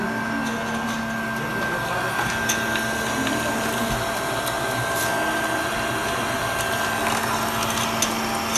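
Robot vacuum cleaner running across a hard stone floor: a steady motor hum with a thin high whine that fades out about six and a half seconds in. A few light knocks come near the end.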